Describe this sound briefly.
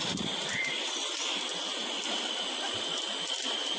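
Live steam injector running, a steady hiss and rush of steam and water with a few faint clicks, as it keeps feeding water into the boiler while the unfired boiler's pressure falls.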